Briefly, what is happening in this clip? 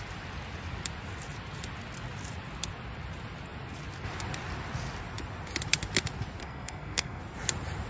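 Small wood fire of damp twigs crackling as it catches.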